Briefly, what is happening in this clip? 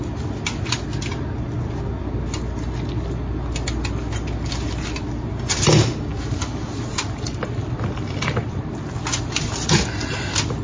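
Knife and fork clicking and scraping against a foil-lined metal baking sheet while a roast chicken is carved, with scattered sharp taps.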